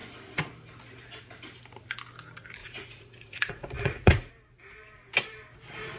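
Scattered sharp clicks and knocks as an egg is cracked against a stainless steel stand-mixer bowl and the mixer's tilt-head is swung down, with the loudest knock about two-thirds of the way in.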